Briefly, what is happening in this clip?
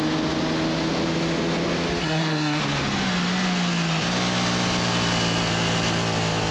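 Sodikart RX250 rental kart engine heard from on board at high revs, its pitch slowly rising along the straight.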